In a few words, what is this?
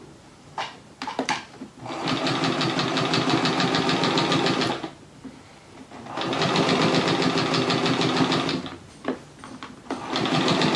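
sewing machine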